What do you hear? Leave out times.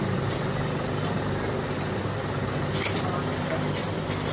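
Cloth and plastic packaging rustling and crinkling as suits are handled and unfolded.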